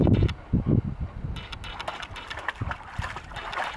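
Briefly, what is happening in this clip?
A cockapoo wading and splashing through a shallow stream, water sloshing irregularly around its legs.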